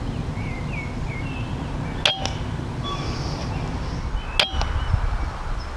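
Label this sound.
air rifle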